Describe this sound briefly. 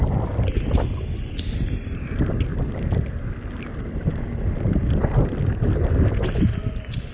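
Mountain bike running down a dirt trail: wind rumbling on the camera's microphone over the rattle of the bike and the rolling of the tyres.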